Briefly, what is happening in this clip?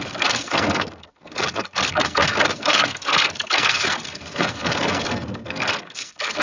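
Heavily distorted, effects-processed commercial soundtrack.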